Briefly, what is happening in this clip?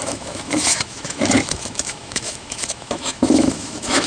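A stack of cardboard baseball cards being flipped through by hand, the cards sliding and flicking off one another in irregular clicks and short rustles.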